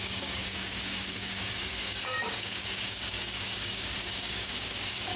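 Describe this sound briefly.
Hilsa steaks, eggplant and spice paste sizzling in a frying pan, with a spatula stirring and turning them and knocking against the pan several times. A steady low hum runs underneath.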